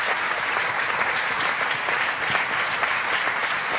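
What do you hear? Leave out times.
A large audience applauding in a long, steady round of applause.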